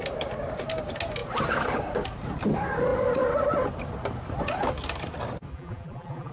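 Electric motor and gears of an RC scale crawler truck whining, rising and falling with the throttle as it climbs over bricks, with scattered clicks and knocks from the tyres and chassis on the brick. The sound cuts off suddenly about five seconds in.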